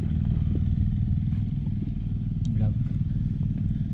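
A small engine running steadily with a low, even hum, with a brief word spoken near the end.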